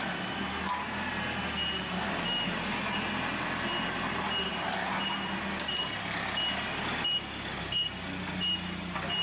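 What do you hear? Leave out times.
Propane-fuelled Nissan 50 forklift's engine running as it drives and manoeuvres.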